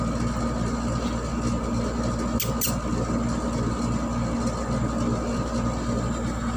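A steady machine hum with a low rumble, and two brief, sharp high-pitched squeaks close together about two and a half seconds in.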